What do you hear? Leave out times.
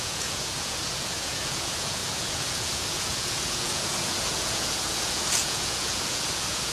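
Steady wind rumbling and hissing on the microphone.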